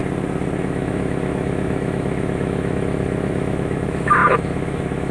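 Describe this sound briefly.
Engine droning steadily, heard from inside a car's cabin while the car rides a river car ferry.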